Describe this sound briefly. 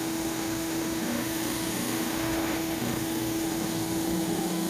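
Carpet extractor's vacuum drawing through a floor wand stroked over carpet.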